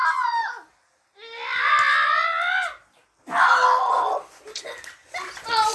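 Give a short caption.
Children's voices screaming and yelling in a string of loud cries.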